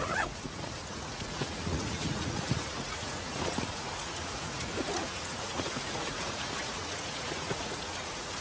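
Steady heavy rain falling, an even rushing patter.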